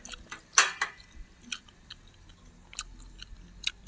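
Close-miked chewing and eating sounds from people eating spicy instant noodles with chopsticks, broken by scattered short sharp clicks, the loudest about half a second in.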